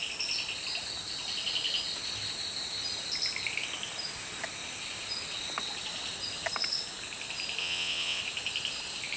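Night-time rainforest chorus: a steady high-pitched insect drone under repeated short pulsed trills and brief higher chirps. A few faint clicks, and rustling near the end.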